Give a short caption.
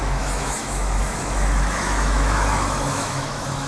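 A car driving past.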